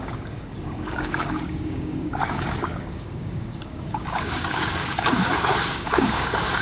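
Shallow pond water sloshing and splashing around a person's legs as he wades, faint at first and fuller and more splashy over the last few seconds.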